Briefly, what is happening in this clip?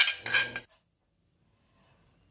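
Wooden pestle pounding vegetables in a clay mortar, with a spoon knocking and stirring among them: a long run of quick knocks.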